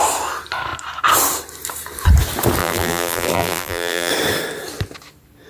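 Patterdale terrier's noisy, breathy huffs as it play-wrestles with a hand, with a low thump about two seconds in.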